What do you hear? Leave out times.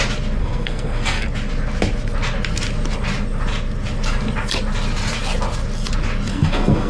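Black insulation tape being pulled off the roll and wrapped around a refrigerant suction line: scattered crackling and peeling clicks, with a few louder handling bumps, over a steady low hum.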